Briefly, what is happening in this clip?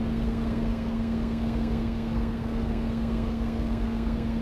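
Skyhunter RC plane's brushless motor and propeller droning at a steady pitch in cruise, heard from the onboard camera.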